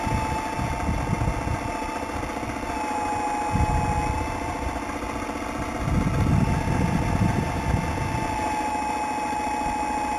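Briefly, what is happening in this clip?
Radio-controlled miniature CAT 320 hydraulic excavator running.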